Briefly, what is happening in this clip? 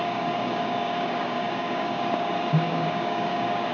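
Steady machine-like hum and hiss with a constant whine running through it, unchanging throughout.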